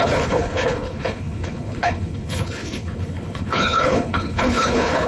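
A scoop scraping and knocking against a pot while coated rice cereal mix is scooped out, in a few short clatters: one at the start, one about two seconds in, and a cluster near the end, one with a brief ringing clink.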